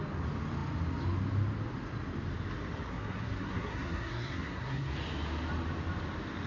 A côté de La Station, Nice, France - Next to La Station at rush hour
Cars, faint bird chirps
7 May